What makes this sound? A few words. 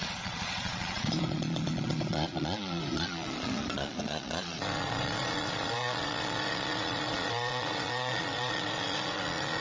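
chainsaw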